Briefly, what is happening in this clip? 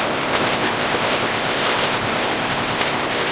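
A steady, even hiss of noise with no distinct engine note or other event standing out.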